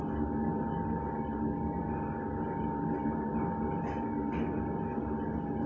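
Semi-automatic noodle-making machine running steadily: a continuous motor hum with a steady high whine over it, and a few faint clicks.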